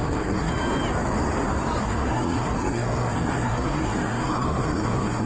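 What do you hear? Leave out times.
Chorus of insects in the surrounding woods: a steady high trill with a faster pulsing chirp beneath it, over low wind rumble on the microphone.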